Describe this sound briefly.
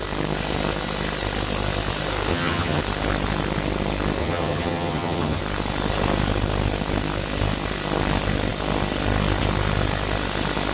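Sonic Wave 6.5-litre ultrasonic cleaner running a cleaning cycle on brass Meccano gears in its solution: a steady hum with an even hiss over it.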